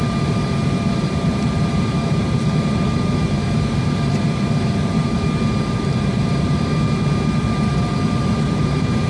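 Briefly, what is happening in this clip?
Airliner cabin noise on approach to landing: the engines and airflow make a steady low rumble, with a few faint steady whining tones above it, one of them wavering slightly in pitch.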